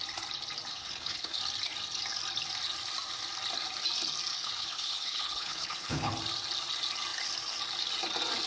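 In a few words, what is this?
frying food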